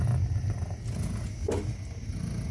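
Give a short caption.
Persian mother cat purring in a low, continuous rumble that swells and fades rhythmically while her newborn kittens nurse.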